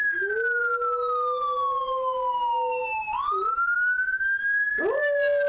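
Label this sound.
siren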